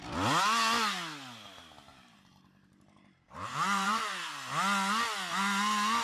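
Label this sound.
chainsaw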